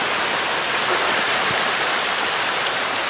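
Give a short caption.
Steady, dense splashing of a great mass of pond fish thrashing at the water surface in a feeding frenzy, a continuous rain-like churning of water.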